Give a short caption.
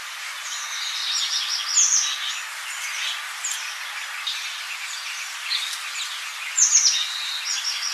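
Birdsong: many small birds chirping and trilling, with short falling whistles, over a steady hiss.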